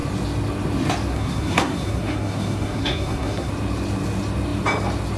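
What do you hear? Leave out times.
A sushi knife cutting spear squid on a wooden cutting board, giving about four short, sharp taps of the blade against the wood, over a steady low hum.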